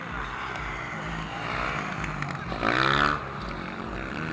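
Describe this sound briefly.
Motocross bike engines revving up and dropping off as riders take the jumps.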